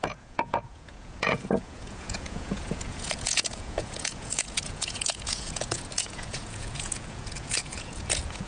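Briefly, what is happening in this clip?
Wooden pestle pounding dried spices and garlic in a mortar.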